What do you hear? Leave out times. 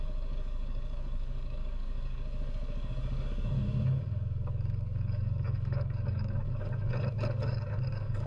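ATV engine running steadily as it drives over rough, rutted ground.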